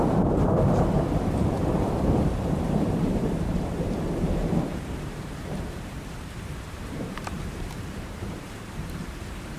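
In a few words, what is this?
thunderstorm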